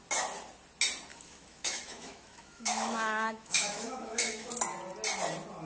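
Stainless steel kitchen bowls and plates knocking and clattering as they are handled, a string of separate sharp clanks.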